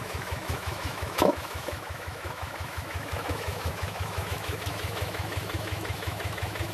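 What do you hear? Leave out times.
Hand tractor's single-cylinder diesel engine idling with a steady, even beat.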